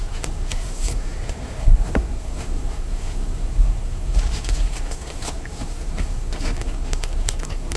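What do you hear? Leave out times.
Hands handling trading cards and clear plastic card holders.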